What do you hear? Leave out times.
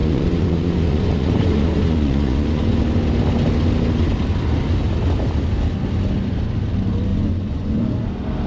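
Ford Mustang Mach 1 engine under hard acceleration on a race track.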